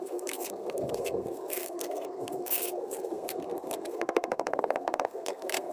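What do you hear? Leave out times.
Steel pointing trowel scraping and pressing mortar into the joint beneath a stone coping slab, in short irregular strokes.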